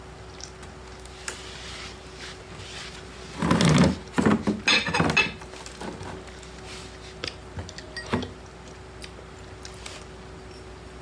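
Crispy fried dried fish being broken and crunched while eating: a burst of crunching about three and a half seconds in, then a quick run of sharp crackles, the loudest part, with a few small crackles later. An electric fan hums steadily underneath.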